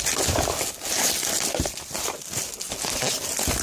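Clear plastic shrink-wrap crinkling and tearing as it is pulled off a cardboard box of trading-card packs, in an irregular run of crackles with a few sharper snaps.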